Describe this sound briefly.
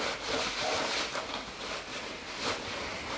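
Fabric of Splav Gorka 4 overtrousers rustling as they are pulled up and the waistband is adjusted, a run of irregular soft swishes.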